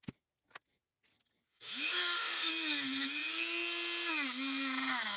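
Two light clicks, then about two seconds in a small high-speed power tool starts up and runs with a whine that sags in pitch several times as it is pressed into work.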